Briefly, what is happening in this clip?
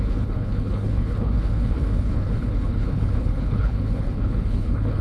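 Car being driven at a steady pace: a constant low rumble of the vehicle on the road, with no change in speed or pitch.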